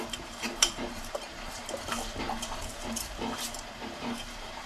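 Water poured from a steel vessel into a large aluminium pot of soaked rice and chicken masala, with light clinks of metal. A faint whine comes and goes now and then.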